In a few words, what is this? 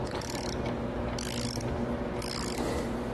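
ratchet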